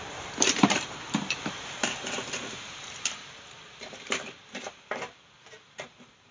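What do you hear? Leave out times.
Hard plastic and metal parts of dismantled electrical switchgear and circuit boards being handled on a workbench: irregular clicks, knocks and clatter.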